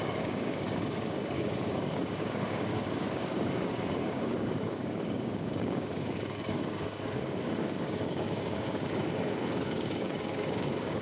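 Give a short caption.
Helicopter hovering, its rotor and engine making a loud, steady noise.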